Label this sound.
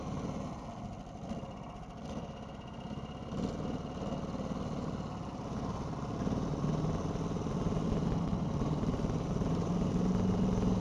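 snow scooter engine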